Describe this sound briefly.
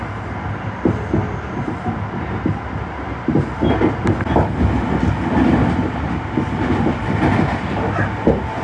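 Tobu 50090 series electric train running at speed, heard from inside the passenger car: a steady rumble with the wheels knocking over rail joints.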